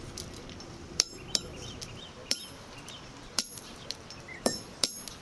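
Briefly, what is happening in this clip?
Walnuts cracked one after another with a brass pestle struck against a brass mortar.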